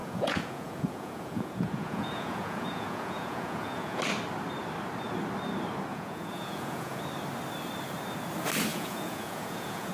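Golf club striking a ball off a driving-range mat: three sharp strikes, about four seconds apart, over a steady outdoor hiss.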